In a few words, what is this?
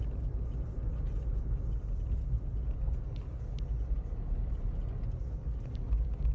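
car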